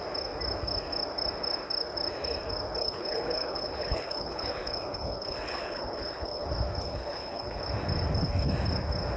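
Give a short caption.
Crickets trilling steadily: one high, finely pulsing tone that never stops, over a faint low rumble.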